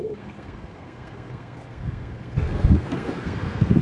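Wind buffeting the camera's microphone: a low hiss at first, then irregular rumbling gusts from about halfway through.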